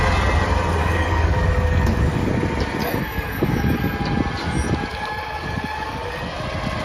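Mack LR garbage truck with a McNeilus rear-loader body running, a steady high whine over its engine; the engine's low rumble drops away about two seconds in, leaving the whine and a few light knocks.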